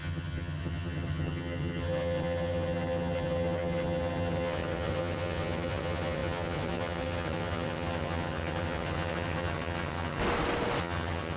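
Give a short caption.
Electric ducted-fan motor of an RC model Mirage 2000 jet, run on a 6S battery and heard from a camera on board.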